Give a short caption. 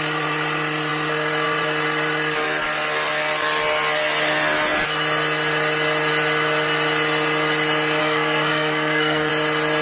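A FANFER bench jointer running with a steady hum. Boards are fed by hand over its cutterhead, and each of several passes adds a rushing planing noise as the blades take wood off the surface.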